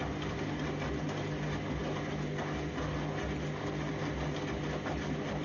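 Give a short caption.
Candy front-loading washing machine tumbling an absorbent load in its rinse. The drum motor hums steadily while water and wet laundry slosh and splash inside the drum.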